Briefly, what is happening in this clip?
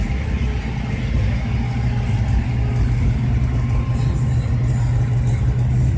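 1962 Chevrolet Impala SS convertible's engine running with a steady deep exhaust rumble.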